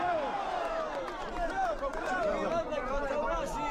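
A dense crowd at close range, many people talking and calling out over each other at once.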